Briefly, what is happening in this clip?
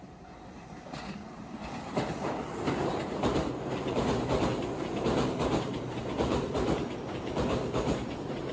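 JR West 227 series electric train crossing a steel railway bridge, its wheels clattering rapidly over the rail joints above a rumble.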